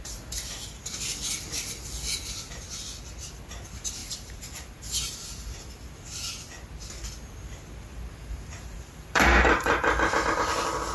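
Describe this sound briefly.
Knife blade shaving balsa wood in short, faint slicing strokes.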